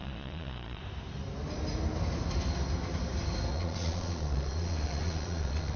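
Freight train rolling on the rails: a steady low rumble of railcars that grows louder about a second in.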